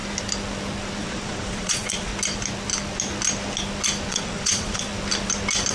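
Worm screw of a wide-jaw adjustable wrench turned by thumb, the movable jaw sliding with a quick run of faint, light metallic clicks, about four or five a second, starting about one and a half seconds in after a couple of single clicks.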